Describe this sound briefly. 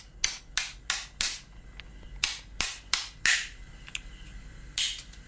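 Hard shell of a whole nutmeg being cracked open by sharp taps from a small hand tool.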